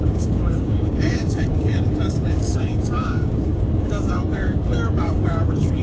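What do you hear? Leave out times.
Steady low road and engine rumble heard from inside a car cruising at highway speed, with a voice talking faintly over it.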